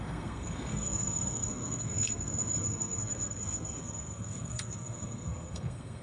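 Pruning shears snipping through old succulent roots: a few sharp clicks, over a steady low rumble. A thin, steady high-pitched tone sounds from about half a second in to about five and a half seconds in.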